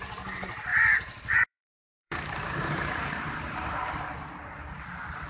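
Crow cawing twice, short and loud, about half a second in, over steady outdoor background noise with a low hum. The sound cuts out completely for about half a second, then the steady outdoor ambience resumes.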